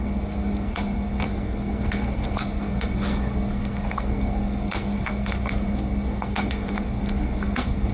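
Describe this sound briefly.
Plastic film being handled and peeled off a black plastic momo tray, crackling and crinkling in scattered sharp clicks, over a steady low hum.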